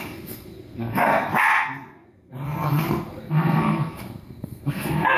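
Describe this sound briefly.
Small dogs play-fighting: steady growling broken by sharp barks.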